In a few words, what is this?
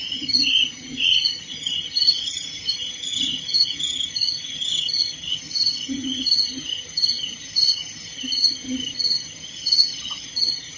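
cricket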